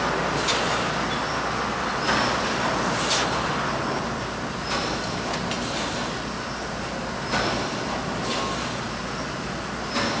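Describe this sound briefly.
Mogul tray-handling machine running.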